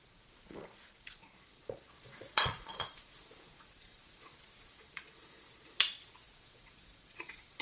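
Scattered handling noises close to the microphone: light clicks and knocks, a short rustle about two and a half seconds in, and one sharp click about five and a half seconds in.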